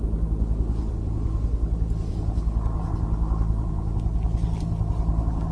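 Boat motor running steadily at trolling speed, a low even drone with a slight pulse. A light click comes just after the start.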